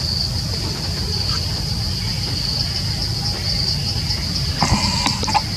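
Steady high-pitched insect chorus over a low rumble, with a few short clicks and taps about five seconds in.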